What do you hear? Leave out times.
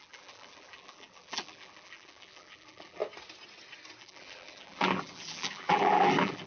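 Clocks on a shelf being handled.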